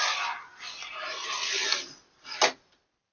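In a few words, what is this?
RC car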